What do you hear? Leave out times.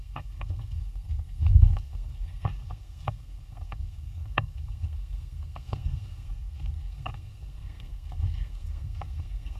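Water slapping and knocking against the hull of a small aluminium boat, over a steady low rumble of wind on the microphone.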